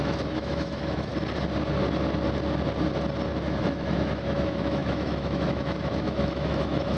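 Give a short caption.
Steady engine and road noise inside a moving city bus, with a constant tone running through it.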